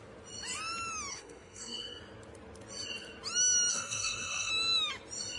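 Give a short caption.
Kitten meowing over and over in high-pitched cries.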